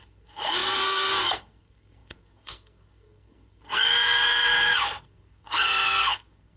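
Parkside PBSA 12 D4 12 V cordless drill run with no load in three short bursts, each spinning up, holding a steady whine and winding down as the trigger is released. The first burst is the loudest and the pitch differs a little from burst to burst. A single click falls between the first two.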